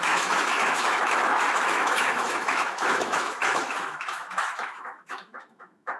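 Audience applauding. The applause thins into a few scattered claps near the end and stops.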